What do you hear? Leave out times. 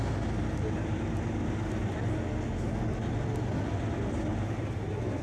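Mercedes-Benz Citaro C2 Euro 6 city bus idling at a stop.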